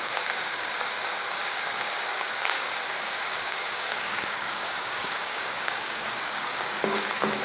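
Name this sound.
frying onions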